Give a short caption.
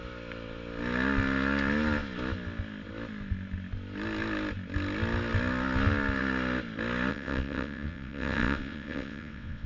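Youth quad's engine revving up and dropping back over and over as the throttle is worked, with louder full-throttle pulls in between. Clattering knocks come from the quad bouncing over rough ground.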